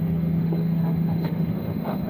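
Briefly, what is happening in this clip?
Steady cabin noise of a jet airliner taxiing, its engines and air systems running with a strong, steady low hum under a rumble. A few faint clicks come through.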